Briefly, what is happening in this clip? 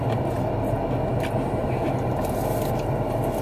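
Steady hum of a car's interior, with a handful of short crunches and clicks from eating a hard-shell taco.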